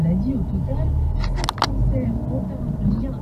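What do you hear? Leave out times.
Low car-cabin rumble from the engine and road under faint talk.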